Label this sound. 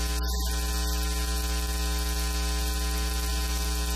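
mains hum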